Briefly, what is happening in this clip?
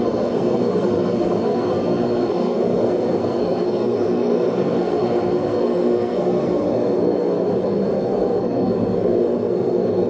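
The four turboprop engines of an Ilyushin Il-18, heard from inside the cabin as the airliner moves on the ground: a steady propeller drone.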